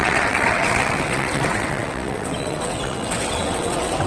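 Spectators' applause dying away over the first couple of seconds, leaving hall chatter, with a few light clicks of a table tennis ball near the end.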